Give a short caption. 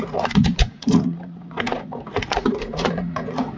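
Twin-shaft shredder's slow cutter shafts biting into a pair of large binoculars: irregular cracks and snaps over the machine's steady low hum.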